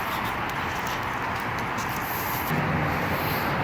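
Steady outdoor background noise, with the low hum of a vehicle engine coming in about three quarters of the way through.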